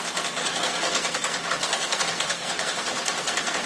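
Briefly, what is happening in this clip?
Metal lathe running with a steady hum.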